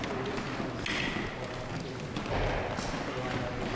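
A single sharp click about a second in: a Subbuteo player's figure flicked with a fingertip across the cloth pitch, snapping against the plastic ball.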